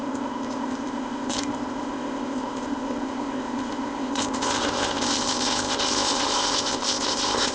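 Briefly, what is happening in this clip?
Hands working on a tortilla wrap: a couple of light clicks as chopsticks set bell pepper strips down.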